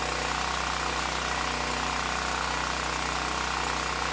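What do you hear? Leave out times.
Westinghouse WGen9500 portable generator engine running at a steady speed with no surging, the sign that the surging from bad gas is cured.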